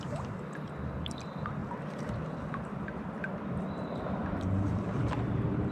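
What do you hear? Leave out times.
Water lapping and gurgling softly against a sit-on-top kayak's hull, with scattered small drips and clicks.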